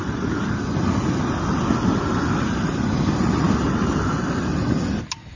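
GrillGun high-power propane torch burning at full flame, a steady rush of burning gas, as it is swept over weeds and clover to scorch them. The sound drops away sharply about five seconds in.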